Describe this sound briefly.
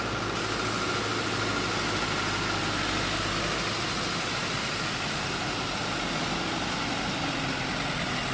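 Hino Dutro 4x4 truck's diesel engine running steadily under load, towing a fully loaded truck of about 7 to 8 tons through mud.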